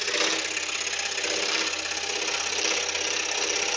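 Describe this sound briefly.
Axminster Professional AP535SS scroll saw running, its reciprocating blade cutting through a pine board with a steady hum. The cutting noise swells briefly a few times as the board is fed along the curve.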